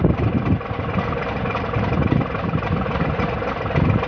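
Tugboat's diesel engine running steadily, a continuous low drone with an uneven low rumble.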